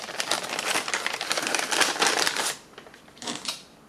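Paper-and-plastic flameless ration heater bag crinkling as it is opened and handled: dense crackly rustling for about three seconds, then a short rustle near the end.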